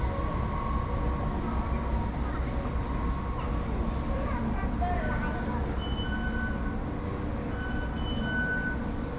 Sanchong, New Taipei city - Taipei Bridge MRT stations